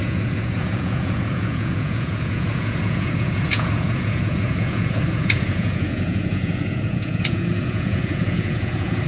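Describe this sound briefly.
Pickup truck engine running steadily while it tows a shed on a trailer, with a few faint short chirps later on.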